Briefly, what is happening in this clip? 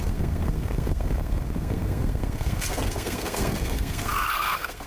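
Wind rushing over the microphone and the small tyres of an engineless billy kart rumbling on tarmac as it rolls downhill.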